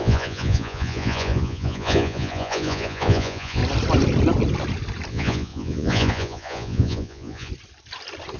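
Wind buffeting the microphone in irregular gusts, over water lapping against a bamboo-outrigger fishing boat on choppy sea.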